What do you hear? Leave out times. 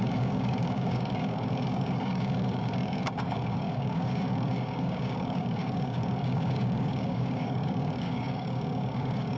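Steady rumble of a moving bicycle ride: tyre-on-road noise and wind on the bike-mounted camera's microphone, unchanging throughout, with a few faint clicks.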